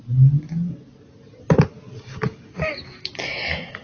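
A few quiet computer mouse clicks, the sharpest a little under two seconds in, with a soft low sound near the start and a short breathy rustle near the end.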